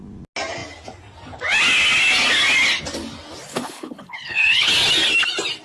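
A fluffy domestic cat screeching at its own reflection in a mirror: two loud, harsh cries of over a second each, the second starting with a few short wavering wails.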